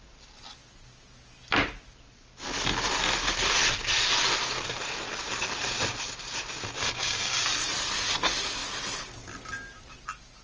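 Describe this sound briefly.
Small brass kerosene lamp parts being handled.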